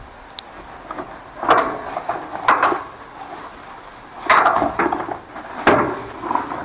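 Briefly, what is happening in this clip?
Metal tools and parts clanking and rattling as they are rummaged through in a work truck's metal storage compartment.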